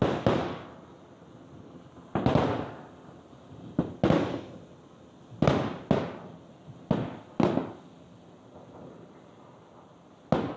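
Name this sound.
fireworks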